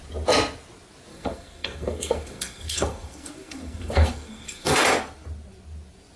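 Steel clamps being tightened around a knife blank in a bench vise: scattered clinks and knocks of metal clamp parts, with a louder scrape about four and a half seconds in.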